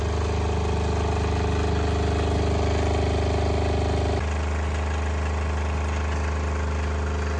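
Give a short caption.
Fichtel & Sachs D500W single-cylinder two-stroke diesel of a Bungartz L5 single-axle tractor running steadily.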